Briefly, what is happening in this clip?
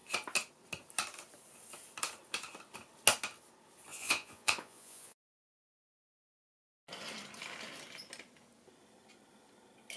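Plastic Plarail toy track pieces clicking and knocking as they are fitted together by hand.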